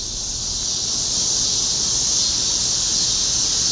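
Steady, high-pitched chorus of evening insects, a continuous chirring that does not let up.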